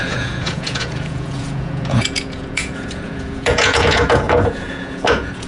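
Metal hand tools clinking and clattering as they are handled: scattered single clicks, then a burst of rattling clanks about four seconds in and one sharp knock a second later.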